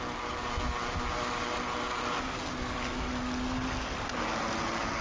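Tornado 9.6-volt electric RC boat's small motor running with a thin steady whine as the boat speeds across the water. Wind buffets the microphone, and a single sharp click comes about four seconds in.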